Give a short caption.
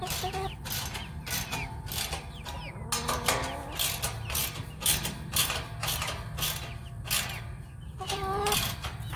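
Ratchet wrench clicking in quick strokes as the half-inch nut on a steel gate-latch bolt is tightened, with chickens clucking.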